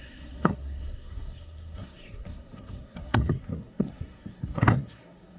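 Screwdriver clicking and scraping against the screws and plastic of an RV refrigerator vent cover, with a few sharp clicks and fainter scrapes between them. Under it runs a low steady rumble that stops about four and a half seconds in.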